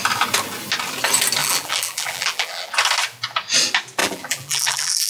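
Light, irregular clicks and taps from handling a small crankbait lure and a small epoxy applicator while coating the lure with two-part epoxy.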